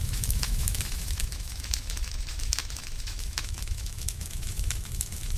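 Fire crackling: irregular sharp pops and snaps over a steady low rumble.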